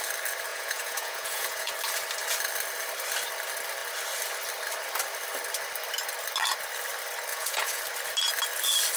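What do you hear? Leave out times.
Plates, bowls and utensils clinking and knocking on a kitchen counter as food is plated.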